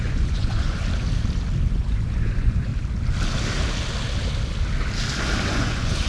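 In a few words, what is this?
wind and waves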